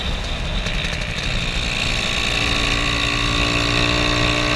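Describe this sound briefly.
Lambretta scooter's two-stroke single-cylinder engine under way.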